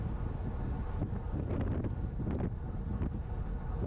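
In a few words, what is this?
wind noise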